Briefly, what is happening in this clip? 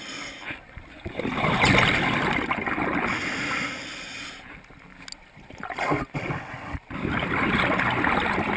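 A scuba diver breathing through a regulator underwater.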